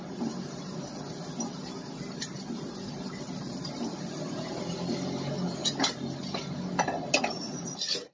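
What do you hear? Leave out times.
Dishes and steel utensils clinking and knocking as they are washed by hand at a steel kitchen sink, with scattered sharp clinks over a steady low hum.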